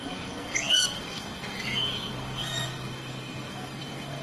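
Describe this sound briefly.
Suburban park ambience with Australian birds calling: scattered chirps and whistles over a soft background hiss.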